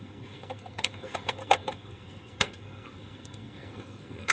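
A series of small sharp clicks and clacks, about eight of them, bunched in the middle with one more near the end, as an HDMI cable plug is handled at the rear-panel HDMI input sockets of a Denon AVR-X1600H receiver. A faint low hum runs underneath.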